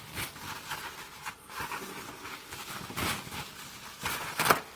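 Scattered rustling and scuffing noises, with a sharper scuff near the end.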